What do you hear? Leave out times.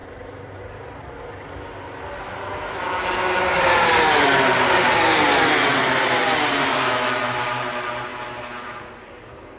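MotoGP race bikes' 1000cc four-cylinder engines at high revs as they pass on the track, the pitch dropping again and again in quick successive sweeps.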